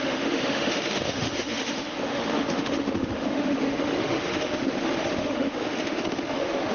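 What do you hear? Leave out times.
Miniature railway train running along its small-gauge track, heard from on board: a steady rumbling ride with several spells of rapid clicking and clattering from the wheels over rail joints.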